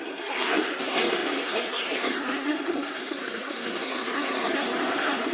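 Action-film soundtrack heard through a TV's speakers: a naval battle scene, a dense rush of sea and effects noise with sharp hits about a second in and again near the end.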